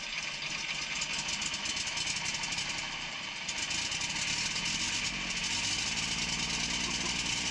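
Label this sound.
winch engine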